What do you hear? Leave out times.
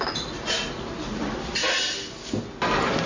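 Tableware sounds of a noodle meal: metal chopsticks and spoon clinking and scraping against stainless and ceramic bowls, with a few short slurps.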